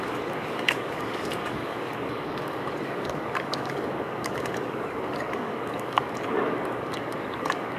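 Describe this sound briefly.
Small waves lapping against concrete harbour quay steps: a steady wash with irregular crackling clicks and pops, a few of them sharper than the rest.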